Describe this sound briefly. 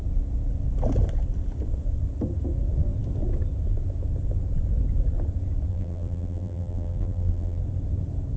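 Steady low rumble of wind on the camera microphone, with a low steady hum from the jon boat's bow-mounted electric trolling motor.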